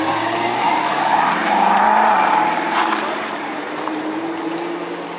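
Dodge Challenger's engine accelerating hard away, its pitch climbing for about two seconds and then easing off as the car pulls into the distance.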